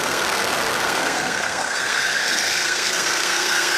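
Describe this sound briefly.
Go-kart engine heard from on board the kart, running hard through a racing lap, its note rising and falling with the throttle.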